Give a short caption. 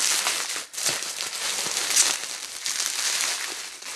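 Bubble wrap crinkling and rustling as it is handled and pulled off by hand, an uneven run of crackles that swells and fades.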